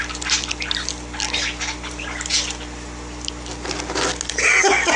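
A cat crunching dry kibble from a bowl: irregular crunches that grow louder and busier about four seconds in.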